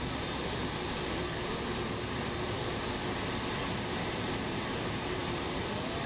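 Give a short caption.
Steady, even roar of a running 3D snack pellet extrusion line, the extruders, forming machines and conveyors all working at once.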